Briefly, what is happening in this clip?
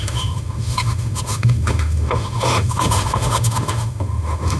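Hands working a plastic wiring connector and harness under a car dashboard.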